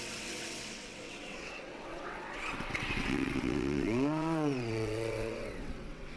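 Yamaha YZF-R6 Supersport racing motorcycle's four-cylinder engine revving. The pitch rises and falls in a blip about three and a half seconds in, then climbs steadily near the end as the bike pulls away.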